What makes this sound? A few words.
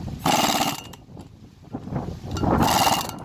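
impact wrench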